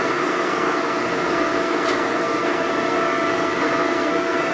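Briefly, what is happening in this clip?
Lagun vertical milling machine running steadily, a hum and whine of several steady tones over a mechanical hiss, as a flattening pass is taken across an aluminum panhead engine part.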